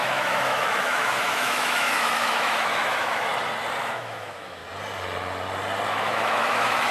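Land Rover Discovery 300Tdi's four-cylinder turbo-diesel engine running hard under load as the truck ploughs through deep snow, its tyres churning snow. The revs drop briefly about halfway through, then pick up again.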